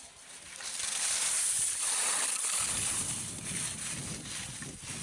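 Skis scraping across hard-packed snow in a loud hiss, then from about three seconds in wind buffeting the microphone with an uneven low rumble.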